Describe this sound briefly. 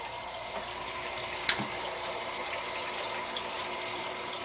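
Water running and splashing steadily as it overflows continuously from the pH-probe capsule back into the aquaponics fish tank, with a faint steady tone underneath.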